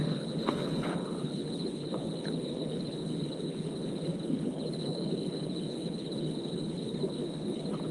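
Crickets trilling steadily over a low, even background noise, with a few light clicks near the start.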